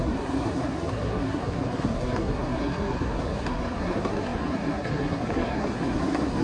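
Steady low hum of the electric blower fan that keeps an inflatable tube man (air dancer) inflated, over even outdoor noise.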